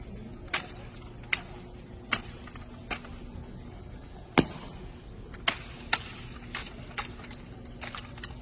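Sharp slaps and cracks of a wooden drill rifle being handled, spun and caught in a solo exhibition drill routine, about a dozen of them spaced under a second apart, the loudest about halfway through.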